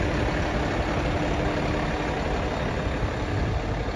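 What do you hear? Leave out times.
Paccar PX-8 inline-six diesel of a 2011 Peterbilt 348 liquid floater idling steadily.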